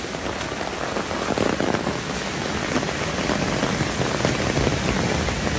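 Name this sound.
rain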